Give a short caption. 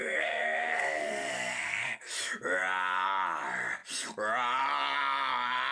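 A person's voice making long, drawn-out moaning, groaning cries, four in a row with pitch that rises and falls, broken by quick noisy breaths between them.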